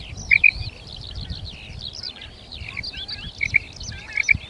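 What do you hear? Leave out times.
Female common quail calling.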